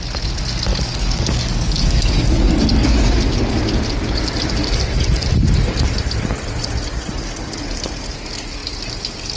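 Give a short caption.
Spring water trickling steadily from pipe spouts in a stone wall and splashing into a shallow pool below.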